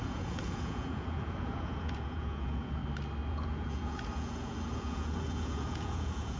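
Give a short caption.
Steady low rumble of outdoor urban background noise, with a few faint scattered clicks.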